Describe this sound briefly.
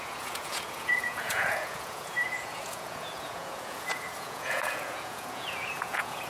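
Rocks being set down and knocking against each other as a fire-pit ring is laid.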